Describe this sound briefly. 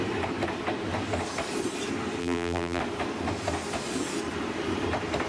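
Odakyu Line stainless-steel commuter electric multiple unit passing close by, its wheels clacking over the rail joints with a steady wheel squeal on the curve.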